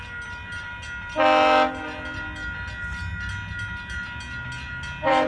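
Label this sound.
train horn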